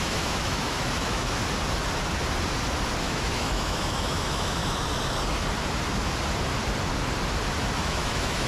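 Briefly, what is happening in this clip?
Buttermilk Falls waterfall: a loud, steady rush of falling water with no let-up.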